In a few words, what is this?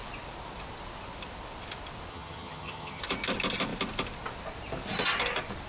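screws and nuts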